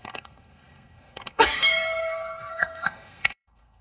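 A few small clicks, then a single sharp metallic strike that rings like a bell, its tones fading over about a second and a half before the sound cuts off suddenly.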